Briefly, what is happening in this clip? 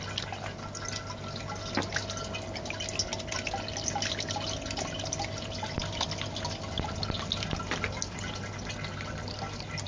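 Small garden water fountain: water trickling over a steel sphere and dripping into its basin, with many small, sharp drips.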